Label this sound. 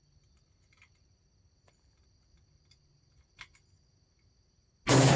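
rifle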